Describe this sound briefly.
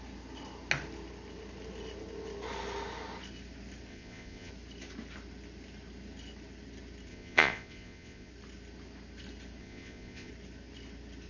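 Junghans mechanical clock movement ticking faintly and regularly.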